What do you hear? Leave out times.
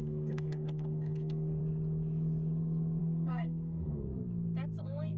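Modified, big-turbo Volkswagen GTI's turbocharged four-cylinder engine droning inside the cabin while driving.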